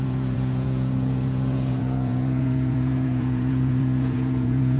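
Motorboat engine running steadily at cruising speed, a constant drone that holds one pitch.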